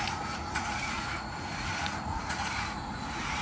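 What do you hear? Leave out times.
Battery-powered toy Airbus A380 running across a tile floor: its small motor and gears whir steadily with a regular clicking, and faint tones slowly rise and fall.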